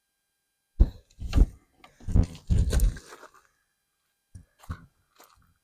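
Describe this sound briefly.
A run of knocks, clicks and rustling from objects being handled.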